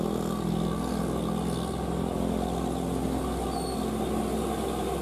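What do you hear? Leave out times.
Hino 500 tractor unit's diesel engine labouring under load as it pulls a container trailer up a steep grade.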